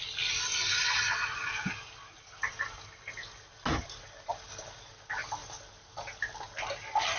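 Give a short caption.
Eggs frying in butter in a ridged grill pan.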